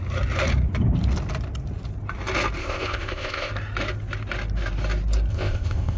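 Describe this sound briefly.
Irregular clinking, knocking and scraping of hard objects, with a steady low rumble underneath.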